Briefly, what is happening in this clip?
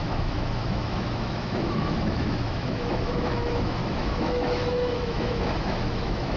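Inside a moving Meitetsu electric commuter train: the steady low rumble of the wheels and running gear.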